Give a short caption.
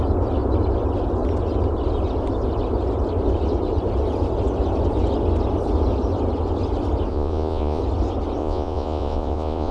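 Jet engine noise from a Boeing 767-300 on the runway.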